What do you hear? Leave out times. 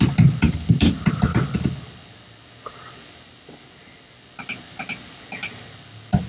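Typing on a computer keyboard in quick runs of keystrokes.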